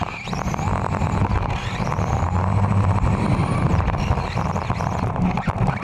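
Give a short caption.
Electric RC touring car's motor and geared drivetrain whining, the pitch rising and falling again and again with the throttle, over a constant rattle and rumble from the chassis and tyres on carpet, picked up by a camera mounted on the car.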